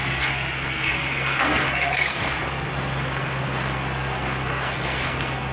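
Metal clinks and a sharp clank from a multi-gym's lat pulldown bar, chain and pulley as the bar is handled and pulled down, the loudest knock about one and a half seconds in followed by a short cluster of clinks, over a steady low hum.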